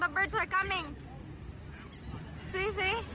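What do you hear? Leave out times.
Gulls calling overhead in quick runs of short, yelping notes.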